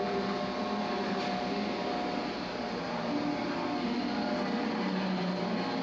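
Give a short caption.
Patterson-Kelley stainless steel V-blender running, its electric motor and belt drive turning the twin shell with a steady mechanical hum and whir.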